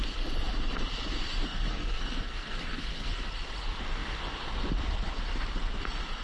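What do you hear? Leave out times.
Water washing and splashing along a paddleboard as it glides and rides a small breaking wave, with wind buffeting the microphone.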